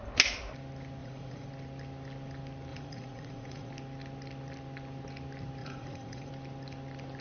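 Pet water fountain switched on with a click, its small pump then humming steadily while water pours and trickles through it.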